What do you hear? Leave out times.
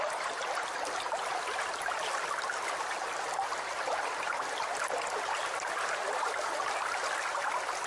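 Steady running water, like a small stream, with many quick little bubbling notes.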